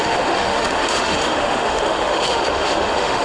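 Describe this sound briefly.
Motorcycle on the move: a loud, steady rush of engine and road noise with no break.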